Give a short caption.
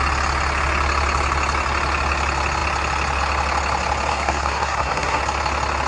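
Diesel engine of a 2004 International box truck idling steadily.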